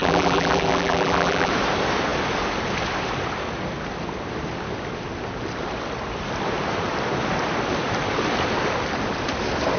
Jizatay, Ponso no Tao - Small pier
Small pier, Wave
Zoom H6 +Rode NT4
29 October 2014, 17:52